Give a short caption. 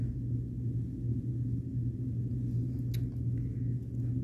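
A steady low hum, constant in pitch.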